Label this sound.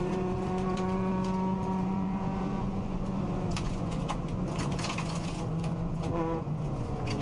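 rally car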